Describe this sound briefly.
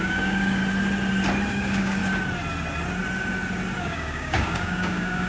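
Peterbilt 320 side-loader garbage truck with a Dadee Scorpion body.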